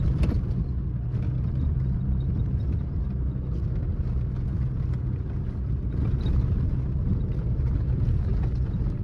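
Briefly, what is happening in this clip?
A car driving steadily along a dirt track, heard from inside the cabin: a low, even rumble of engine and tyres on gravel, with a few short knocks as the car goes over bumps.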